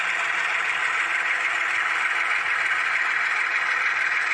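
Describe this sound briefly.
HO-scale model freight cars rolling past on the track: a steady wheel-on-rail rattle and clatter that slowly fades. Beneath it runs the diesel engine sound from the leading GE ES44AH locomotive's DCC sound decoder.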